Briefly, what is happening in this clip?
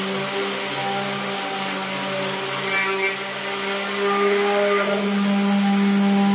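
Electric orbital palm sander running against fiber-board ceiling panels, sanding the joints level before putty and paint.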